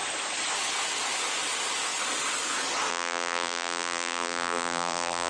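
Jet engine, described as a V1 doodlebug engine, running and blasting its exhaust at a spinning rotisserie chicken: a steady rushing hiss that holds unbroken throughout.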